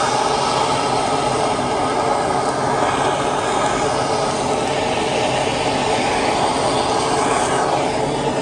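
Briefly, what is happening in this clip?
Handheld gas torch burning steadily with its trigger locked on, a constant roaring hiss of the flame as it browns the surface of a beef roast.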